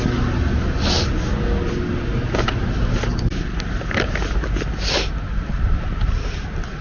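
A car going by on a town street, its low engine rumble fading out about three seconds in, with scattered sharp clicks over it.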